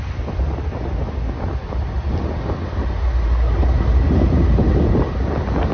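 Union Pacific diesel freight locomotives passing close by, a heavy low engine rumble that grows louder about three and a half seconds in. Wind buffets the microphone.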